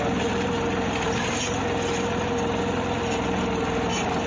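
New Holland 3600-2 tractor's diesel engine running steadily under load while pulling a tined cultivator through the soil, with a constant whine over the engine's hum.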